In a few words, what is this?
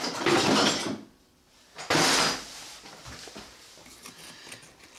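scraping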